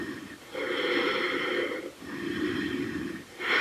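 A woman's faint, steady breathing, about four soft breaths of a second or so each, in and out, as she holds a core-strengthening seated balance pose.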